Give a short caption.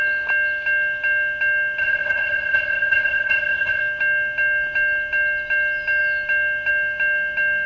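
Railway crossing bell ringing in rapid, even strokes while the crossing lights flash for an approaching train.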